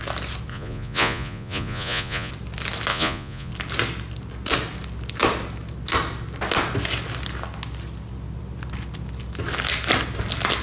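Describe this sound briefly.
Hands kneading, stretching and squeezing a large mass of glossy, glitter-flecked slime: irregular sticky pops, clicks and crackles as the slime is pressed and pulled apart.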